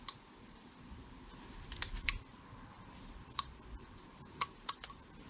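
Carving knife paring small cuts on a basswood ball, with scattered sharp clicks as the blade snaps through the wood, a quick cluster of them a little over one and a half seconds in.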